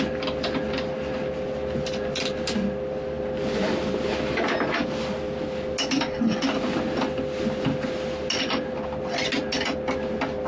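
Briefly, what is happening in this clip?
Irregular small metallic clicks and taps as a new zinc anode's bronze plug is threaded into a Beta Marine diesel's heat exchanger and tightened with a 14 mm wrench, over a steady hum.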